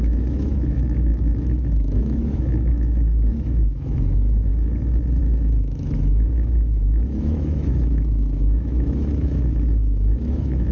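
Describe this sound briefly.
ATV engine running steadily during a trail ride under a constant low rumble.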